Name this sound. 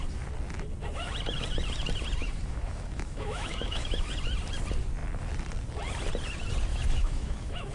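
fishing reel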